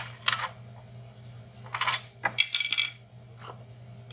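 Metal-on-metal clinks and knocks as a pry bar works a 4L60E transmission's oil pump loose in its case and the pump is lifted out by hand, with a short ringing clink about two and a half seconds in. A steady low hum runs underneath.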